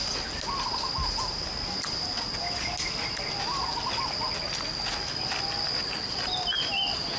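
A bird repeats a short warbling call several times, with a couple of higher chirps near the end, over a steady high-pitched insect drone. A few sharp crunches of raw chayote being chewed break in during the first half.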